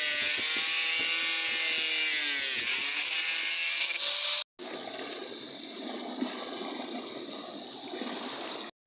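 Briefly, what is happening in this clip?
Electric angle grinders cutting with thin abrasive discs.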